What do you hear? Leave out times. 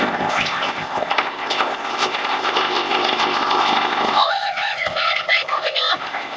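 Water splashing and sloshing against the side of a small aluminium boat.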